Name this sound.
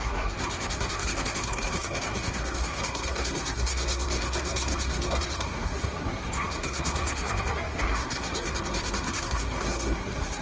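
pen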